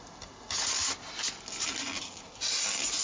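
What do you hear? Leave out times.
Expanded polystyrene foam rubbing, squeaking and crunching in irregular stretches as pieces are pressed together and cut with a snap-off utility knife.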